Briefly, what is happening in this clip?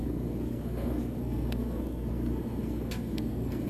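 Steady low drone of a party boat's engine with a constant hum, and a few faint sharp clicks over it.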